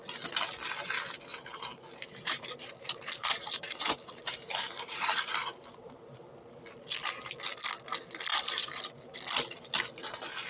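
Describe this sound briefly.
Foil trading-card pack wrappers being torn open and crumpled by hand: irregular crackling and tearing rustles, with a couple of brief pauses.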